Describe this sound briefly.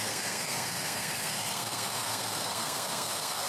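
Steady, even hiss of outdoor background noise.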